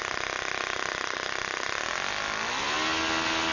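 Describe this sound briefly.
OS FS-30 Surpass four-stroke glow engine, running with newly replaced valve springs, idling steadily.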